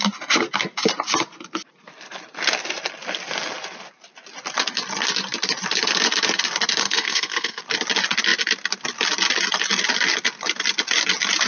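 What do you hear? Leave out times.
Dried chickpeas pouring from a bag through a rolled-paper funnel into a plastic water bottle.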